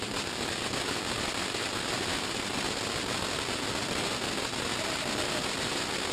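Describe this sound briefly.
Ground fountain firework spraying sparks.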